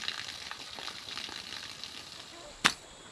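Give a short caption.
A hoe chopping into garden soil.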